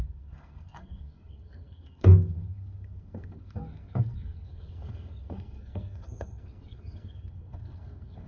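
Footsteps and handling knocks aboard a tug while walking out through the doorway onto the side deck. There is one heavy thump with a short low ring about two seconds in and a smaller one about two seconds later, over a steady low hum, with birds chirping faintly in the background.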